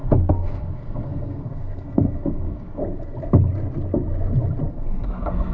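Outrigger canoe paddles splashing into the water stroke after stroke beside the hull as the crew races, over a steady low wind rumble on the microphone.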